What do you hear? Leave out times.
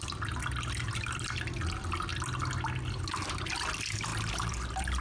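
Water splashing and trickling in a stainless steel sink as hands swish and rub a bunch of leafy greens under running water, with many small irregular splashes.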